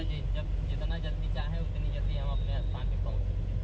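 Mahindra Bolero Maxx Pik-Up HD pickup truck on the move, heard from inside the cab: a steady low engine and road rumble.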